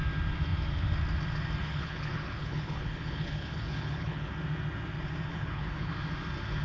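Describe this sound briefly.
M109A7 Paladin self-propelled howitzer's diesel engine idling with a steady low rumble and a faint whine while the cannon elevates.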